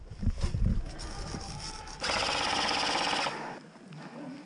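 Airsoft gun firing a rapid full-auto burst lasting a little over a second, starting about two seconds in, after a sharp single click at the very start.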